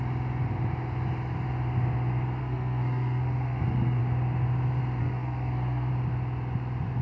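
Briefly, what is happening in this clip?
Diesel engine of a Volvo single-drum road roller running steadily as it compacts soil, a constant drone.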